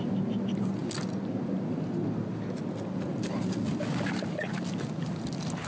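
Footsteps and a running dog's paws on a forest floor of dry needles and twigs, faint, with scattered twig crackles and one sharp crack about a second in.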